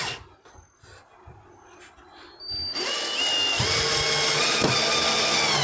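Cordless drill running into wood: a short burst right at the start, then after a pause a steady run of about three and a half seconds, its pitch sagging just before it stops. A sharp click sounds partway through the run.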